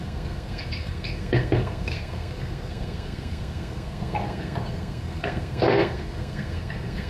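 Light handling sounds while a circuit board is desoldered with a soldering iron: two short knocks, about one and a half seconds in and about five and a half seconds in, and a few faint ticks over a steady low hum.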